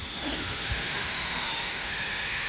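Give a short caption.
Makita cordless drill spinning a homemade core drill, a hole saw lengthened with sewer pipe, into the soil to cut out the crown of a ground asparagus fern.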